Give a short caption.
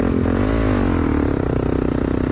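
Dirt bike engine running as it is ridden, its revs repeatedly climbing and dropping with throttle and gear changes, along with some rattling.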